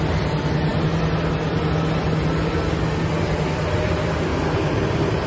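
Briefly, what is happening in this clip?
Kobelco hydraulic excavator's diesel engine running with a steady low hum as it raises and swings its demolition grapple arm.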